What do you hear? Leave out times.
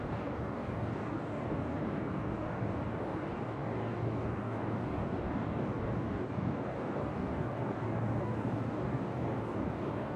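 A Great Lakes bulk carrier passing close, its hull pushing a steady rush of water along its side over a low hum from the ship, with wind on the microphone.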